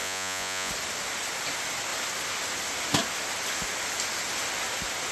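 Steady rain: an even hiss with a few scattered drips, and one louder knock a little over halfway through.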